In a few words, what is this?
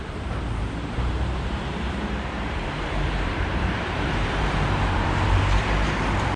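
traffic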